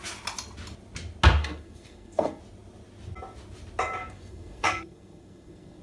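Cookware being handled on a kitchen counter: a run of separate clinks and knocks, with one heavier thump about a second in.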